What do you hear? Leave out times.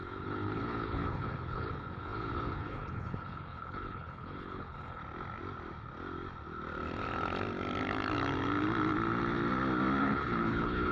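Motocross bike engine, heard from on the bike as it is ridden hard around a dirt track.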